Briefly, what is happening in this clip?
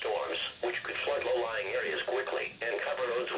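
A voice reading a National Weather Service weather radio broadcast, heard through a small radio speaker with a thin, narrow sound.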